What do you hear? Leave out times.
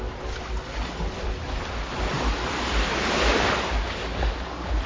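Small waves washing on the shore, with wind buffeting the microphone.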